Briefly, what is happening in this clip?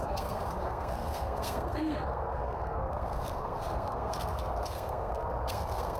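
A clear plastic bag crinkling and rustling as it is handled, over a steady outdoor hiss, with a few faint bird chirps.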